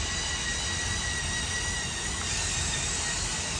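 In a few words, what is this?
toy electric motor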